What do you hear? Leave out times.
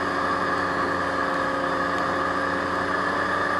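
Aerocruiser SA-1100 hovercraft's engine and propeller running steadily at cruising speed.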